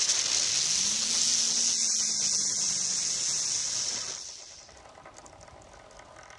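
Ground spinner firework burning with a loud, steady hiss that starts suddenly, under it a faint low hum that rises in pitch as the spinner speeds up. The hiss dies away about four seconds in.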